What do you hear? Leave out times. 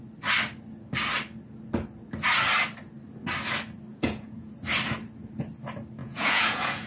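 Hands kneading soft, sticky dough on a floured wooden cutting board.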